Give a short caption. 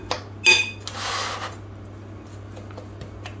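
Silicone spatula and glass mixing bowl handling while thick chocolate cake batter is poured into a springform pan.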